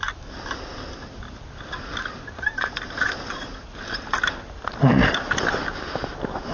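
Scattered crunching and clicking of snow and ice-fishing gear being handled, with one heavier bump about five seconds in.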